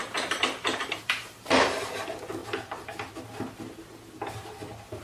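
Clamps being set and tightened on a plywood table saw top: irregular knocks and clatters of the clamps against the wood, with one sharp, loud knock about one and a half seconds in. The sound cuts off suddenly shortly before the end.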